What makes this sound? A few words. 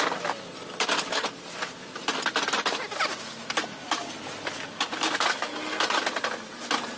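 clatter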